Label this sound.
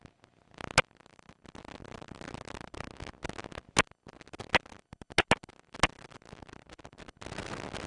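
cockpit noise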